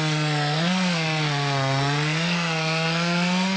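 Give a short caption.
Two-stroke chainsaw bucking a log, running at high revs with its pitch dipping and recovering over and over as the freshly filed chain bites into the wood. Several cutting spells alternate with quieter stretches.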